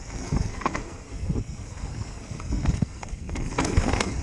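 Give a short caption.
Mountain bike descending a dirt trail: wind rushing over the microphone, tyres on dirt, and frequent rattles and knocks from the bike over bumps.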